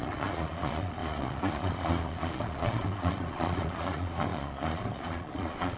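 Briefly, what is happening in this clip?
Miele front-loading washing machine in its wash phase.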